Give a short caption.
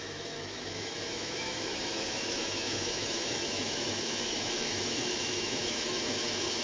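Electric stand mixer beating creamed butter, sugar and condensed milk for cookie dough in a steel bowl. A few sharp knocks come first.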